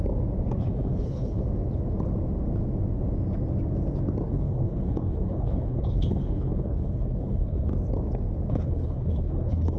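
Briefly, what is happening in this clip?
A steady low rumble fills the sound throughout. Over it come scattered faint ticks and a few brief squeaks from a tennis rally on a hard court: ball hits and shoe squeaks.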